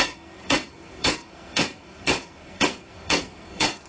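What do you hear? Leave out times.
Hammer blows on the metal airframe structure, knocking a corroded stringer loose.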